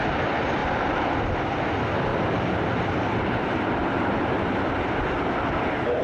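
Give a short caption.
Jet airliner engines running as the plane rolls along the runway.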